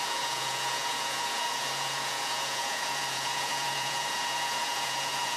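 HP ProLiant ML350 G6 server's cooling fans running at full speed during power-on self-test and power and thermal calibration: a loud, steady rush of air with a high whine over it.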